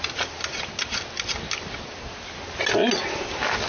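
Light metallic clicks and clinks of a steel telescoping stabilizer bar and its bolt being handled and the bolt started by hand at a tractor's three-point hitch. A louder clatter comes about three seconds in, followed by shuffling handling noise.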